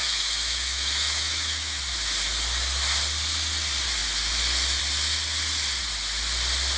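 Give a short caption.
Wet abrasive blast nozzle spraying continuously against an aluminum tanker shell, a loud steady hiss as paint and oxidation are stripped. A slow, even low throb pulses beneath it.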